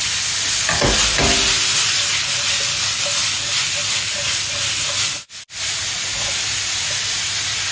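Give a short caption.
Mushrooms and red bell pepper sizzling in olive oil in a non-stick frying pan on a gas hob, a steady frying hiss. A few short knocks and rattles come as the pan is tossed and the food stirred. The sound cuts out briefly several times.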